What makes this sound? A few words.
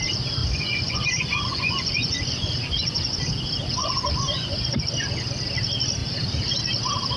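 insects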